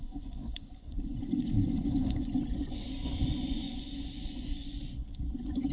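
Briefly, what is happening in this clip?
Scuba regulator breathing heard underwater.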